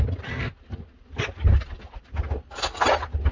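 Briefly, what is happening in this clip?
Kitchen handling noises: a series of separate short knocks, clicks and rustles, about six in all, as a plastic bowl, a drawer and a yogurt tub are set down and handled on a worktop.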